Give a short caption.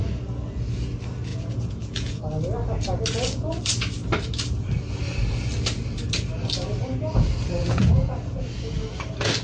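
Butcher's knife working through a hanging leg of veal: scattered clicks, scrapes and knocks as the meat is cut and pulled from the bone.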